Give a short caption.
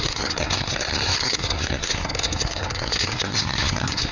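Motorcycle riding along a rough gravel track: the engine runs steadily under a constant hiss of wind and road noise, with many small rattles and knocks from the rough surface.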